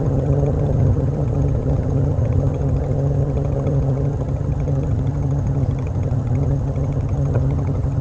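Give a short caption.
Wind rumbling on a bicycle-mounted GoPro's microphone, mixed with the noise of bicycle tyres rolling on asphalt.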